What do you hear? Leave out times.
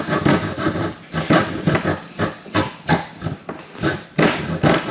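Hand coping saw cutting a cope joint in wooden trim molding.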